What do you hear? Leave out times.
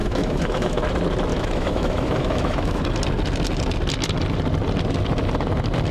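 Automatic car wash heard from inside the car: water jets spraying and rotating brushes scrubbing over the windshield and body, a loud steady rush with many small ticks through it.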